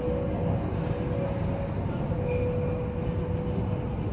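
Steady airport ramp noise at a gate: a constant low rumble with a faint, steady whine on top, from machinery running around a parked airliner.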